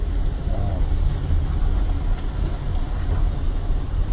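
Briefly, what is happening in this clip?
Steady low rumble of a car's engine and tyres heard from inside the cabin while driving.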